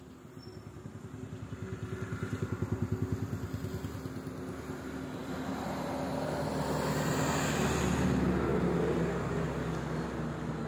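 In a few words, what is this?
vehicle engine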